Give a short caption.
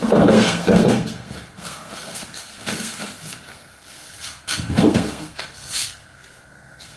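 Irregular knocks and clatters of bottles and items being handled and set into a wall-mounted bathroom cabinet with glass shelves, with a faint steady high tone in the background.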